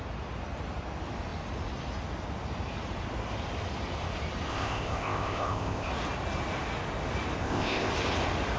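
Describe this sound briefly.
Jet noise from a Spirit Airlines Airbus A320-family airliner landing and rolling out on the runway.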